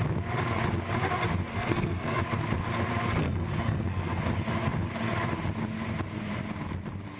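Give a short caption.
Unlimited hydroplane's turbine engine running flat out, heard from on board.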